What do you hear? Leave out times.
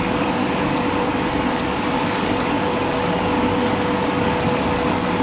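Steady whirring machine hum with a constant whine running through it, and a few faint light clicks.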